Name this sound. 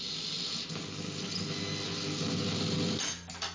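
tube radio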